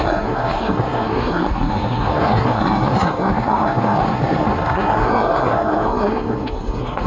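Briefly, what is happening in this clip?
1/10-scale RC crawler with a 540 brushed motor climbing over rock and loose gravel: the motor and drivetrain whirring under load, with tyres crunching and stones clicking, loudest as it works up the steepest part.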